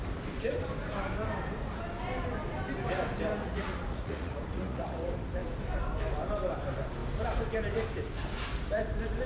Weidengasse, Köln - Friday evening street ambience
street ambience Weidengasse Köln
(Sony PCM D50 + Primo EM172)